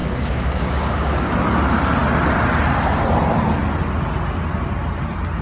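A motor vehicle passing: a broad rushing sound that swells over a couple of seconds and fades away, over a steady low rumble.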